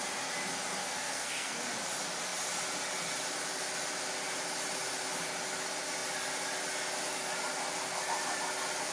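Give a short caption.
Gas torch burning with a steady loud hiss as its flame heats bronze metalwork.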